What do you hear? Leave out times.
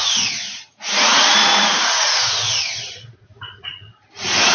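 Corded electric drill driving screws into a melamine-faced particleboard cabinet top.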